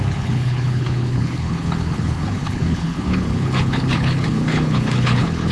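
Diesel engines of a Doosan wheeled excavator and a sugar-beet cleaner-loader running steadily. From about three seconds in, a quick run of clattering knocks as beets tumble from the excavator's grab into the loader's hopper.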